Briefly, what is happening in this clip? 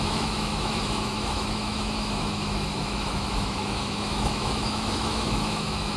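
Road traffic: a vehicle engine running steadily.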